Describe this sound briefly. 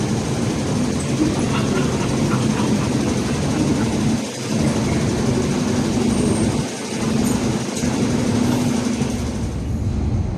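MTR M-train electric multiple unit running along an underground platform behind glass screen doors: a steady low rumble with a motor hum.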